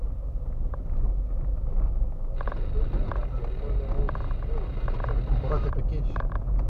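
Car driving slowly along a rough dirt track, heard from inside the cabin: a steady low rumble with scattered clicks and knocks starting about two and a half seconds in.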